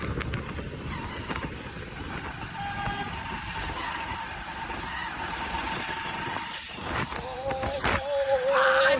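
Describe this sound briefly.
Riding noise on a moving motorcycle: a steady low rush of wind on the microphone with the small engine running underneath.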